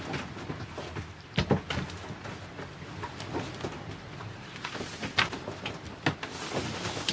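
Large paper nautical chart rustling and crinkling as it is spread and smoothed on a chart table, with several short sharp taps and rustles, over a steady low background noise.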